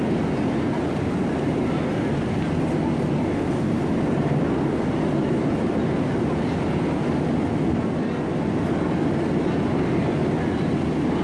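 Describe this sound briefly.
U.S. Coast Guard rescue helicopter hovering overhead: steady, loud rotor and turbine noise.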